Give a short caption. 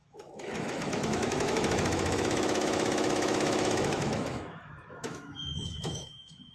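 Multi-head industrial embroidery machine stitching at high speed, a loud, dense, fast rattle of many needles.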